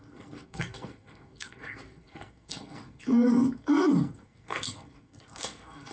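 A person clearing their throat twice in quick succession about three seconds in, the loudest sound here, among faint crunching clicks from chewing cucumber-boat chicken salad.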